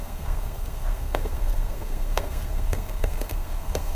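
A few scattered, irregular clicks from a computer being operated while a web page is zoomed and scrolled, over a low steady hum.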